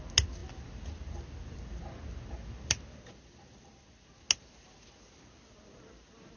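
Bonsai scissors snipping needles and small twigs from a conifer shoot: three separate, sharp snips a second or two apart.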